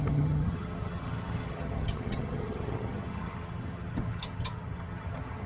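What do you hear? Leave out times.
Ratchet clicks of a half-inch drive click-type torque wrench tightening the castle nut on an outer tie rod end, in short groups of a few clicks. The nut keeps turning without the wrench reaching its 60 ft-lb setting.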